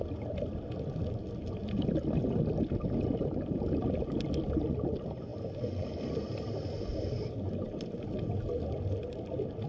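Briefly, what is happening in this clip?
Underwater sound picked up by a diver's camera: a steady muffled water rush with scattered sharp clicks.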